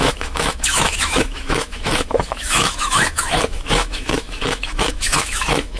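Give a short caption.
Ice bars coated in matcha powder being bitten and chewed close to a clip-on microphone: a dense, continuous run of crisp ice cracks and crunches.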